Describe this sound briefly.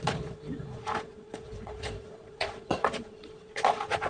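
Bare hands mixing salted fish and sliced spices in a bowl: scattered light clicks and knocks as fingers and food hit the bowl, over a faint steady hum.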